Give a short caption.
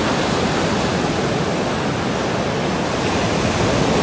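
Ocean surf breaking and washing up a sandy beach.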